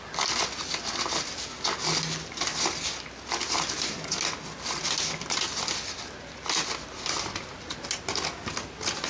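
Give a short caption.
Paper Pakistani rupee banknotes rustling and crinkling as they are flicked through and counted by hand.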